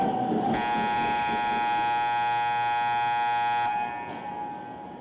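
Ice rink's scoreboard horn sounding one steady blast of about three seconds, starting under a second in, signalling the end of the game. Rink noise from the scramble at the net before it.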